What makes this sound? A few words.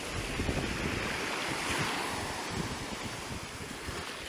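ocean surf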